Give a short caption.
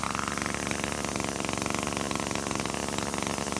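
BFS 40 petrol brushcutter engine (1 hp) revving at high speed as the line head cuts grass.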